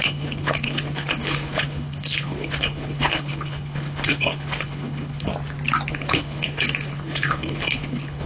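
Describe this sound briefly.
Close-miked biting and chewing of a strawberry-topped chocolate doughnut: irregular short wet mouth clicks and smacks throughout. A steady low hum runs underneath.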